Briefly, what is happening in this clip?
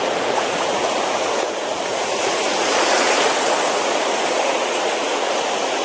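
Shallow water lapping and washing over a pebble shore.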